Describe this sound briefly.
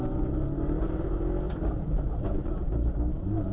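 Rally car engine heard from inside the cockpit, revving hard and rising and falling in pitch as the car accelerates, lifts and changes gear on a dirt stage. Loose stones and grit tick and knock against the bodywork now and then.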